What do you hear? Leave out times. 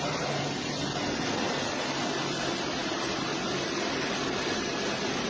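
Loud, steady running noise of a large military transport jet's engines close by, with a low hum underneath.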